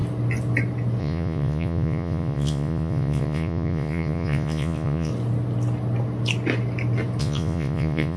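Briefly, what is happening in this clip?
A person biting into and chewing crispy fried chicken nuggets and wings, with many short crunches and wet mouth clicks at irregular intervals. A steady low hum runs underneath.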